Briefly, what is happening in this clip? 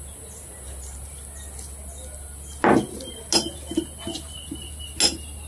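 A metal spoon clinking against a glass bowl while mixing sliced kamias with shrimp paste.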